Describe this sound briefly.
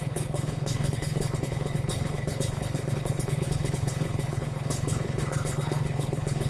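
Kawasaki Ninja RR's two-stroke single-cylinder engine idling steadily through an aftermarket racing exhaust, a fast, even run of exhaust pulses.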